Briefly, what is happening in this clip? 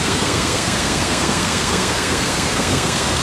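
Waterfall pouring onto rocks: a loud, steady, full rush of water.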